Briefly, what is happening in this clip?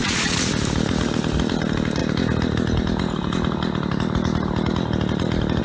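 Craftsman chainsaw engine revving: a short blip.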